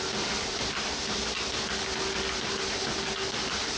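Dog's claws ticking on a moving treadmill belt at a slow walk, several light clicks a second, over the steady hum of the treadmill motor.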